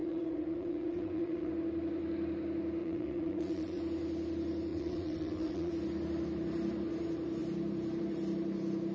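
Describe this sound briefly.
Paint spray gun hissing in repeated bursts as its trigger is pulled and released, spraying the colour coat onto motorcycle body panels. Under it, a steady hum from the air compressor that feeds the gun runs throughout.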